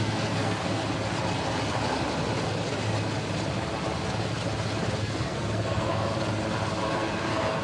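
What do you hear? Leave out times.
CH-124 Sea King helicopter hovering low with a steady rotor beat and turbine noise, its downwash throwing spray off the water.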